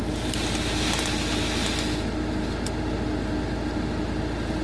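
Steady low rumble and faint hiss of a car cabin, with a steady low hum running through it. A quiet gap between voice transmissions on the radio.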